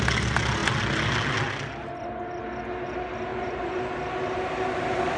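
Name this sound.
race car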